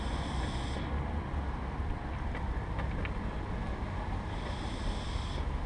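Steady low rumble of wheels rolling along a tarmac path, picked up by a GoPro mounted on the moving vehicle, with wind on the microphone. A thin high hiss comes and goes twice.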